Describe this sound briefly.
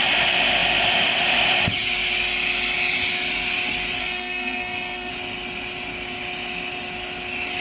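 DC TIG welding arc at about 80 amps, hissing steadily.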